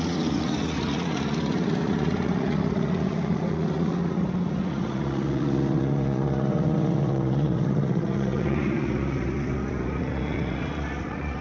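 Military aircraft flying low and close overhead: a loud, steady engine drone whose pitch falls as it passes, loudest midway through.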